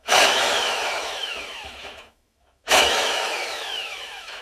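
Corded electric impact wrench run in two bursts about two and a half seconds apart, backing out front-axle bolts. Each burst starts suddenly and then dies away with a falling whine as the motor coasts down.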